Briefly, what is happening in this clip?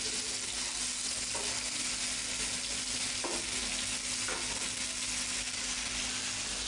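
Semolina- and rice-flour-coated lady fish shallow-frying in coconut oil over medium-low heat: a steady sizzle with a few faint crackles.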